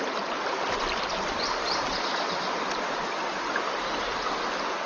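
Shallow river current rushing steadily over a riffle, a constant noise of flowing water.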